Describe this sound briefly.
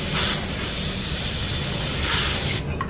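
Gravity-feed air spray gun hissing as it sprays paint.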